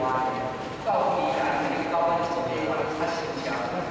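Speech only: a person lecturing in a hall, talking in short phrases.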